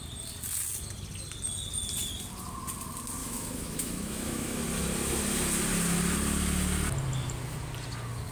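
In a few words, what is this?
ambience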